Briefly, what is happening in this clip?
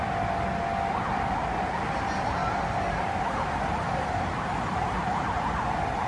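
City road traffic.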